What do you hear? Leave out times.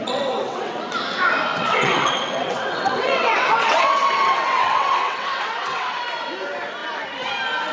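Basketball bouncing on a hardwood gym floor during play, mixed with players and spectators shouting and calling out, echoing in a large gymnasium.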